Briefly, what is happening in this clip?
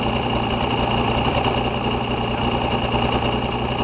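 Snowmobile engine running steadily, close to the microphone.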